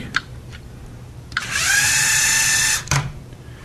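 LEGO Mindstorms EV3 robot's motors driving it forward with a whine that rises as they spin up about one and a half seconds in, then runs steady. The whine cuts off suddenly when the ultrasonic sensor detects the obstacle within 30 centimeters and the program stops the motors. A click follows the stop, and there is a faint click near the start.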